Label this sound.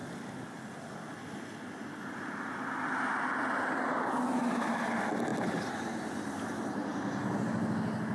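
road vehicle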